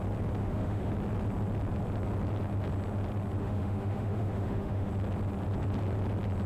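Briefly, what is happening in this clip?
A multirotor drone's electric motors and propellers running with a loud, steady buzzing hum as it climbs, picked up close by the camera mounted on the drone.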